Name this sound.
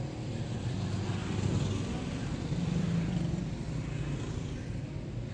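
motorcycle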